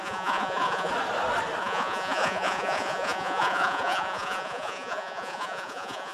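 Live audience laughing in response to a punchline, many voices at once, easing off a little near the end.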